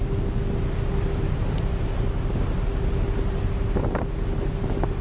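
Sightseeing boat's engine running steadily, a low rumble with a steady hum, mixed with wind buffeting the microphone and water rushing past the hull. The sound cuts out for a moment near the end.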